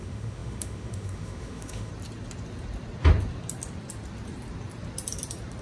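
Amazon parrots pecking at food in a coconut-shell bowl: faint scattered clicks over a low steady rumble, with one thump about three seconds in.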